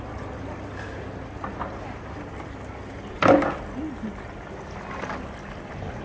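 Small decorative stone water fountains trickling and splashing steadily, with a murmur of voices behind and one short, loud voice about three seconds in.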